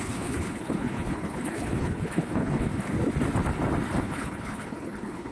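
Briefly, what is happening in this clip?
Engine-driven concrete mixer with a winch hoist running steadily, with a dense low drone.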